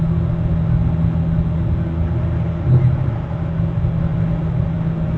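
A steady low rumble, with a brief louder swell about two and a half seconds in.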